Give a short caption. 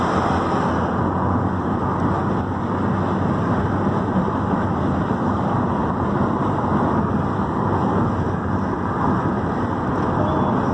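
Steady rush of wind and road noise through the open side window of a moving car.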